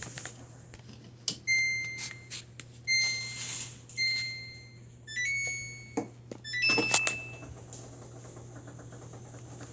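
Samsung WF45N5300AW front-load washer's control panel beeping as its buttons are pressed. There are three even beeps, then a quick run of short rising notes and a couple of higher beeps, with small clicks of the buttons among them.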